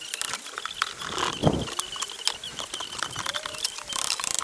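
Scattered light taps, clinks and scrapes of a hammer and chisel working at a cast iron window frame and its brickwork, in irregular strokes with no heavy blows.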